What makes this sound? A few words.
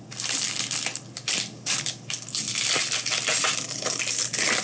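plastic wrapper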